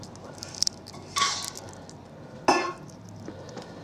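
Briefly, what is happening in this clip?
Cooked crayfish shell being peeled and cracked by hand: a scatter of small clicks and crackles.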